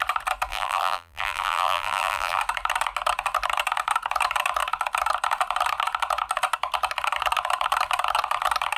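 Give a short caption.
Typing test on a YMDK Wings Alice-style split mechanical keyboard with Boba U4T tactile switches in a stiff integrated 1.5 mm aluminium plate and XDA keycaps: a dense run of sharp, clacky keystrokes, crazy loud.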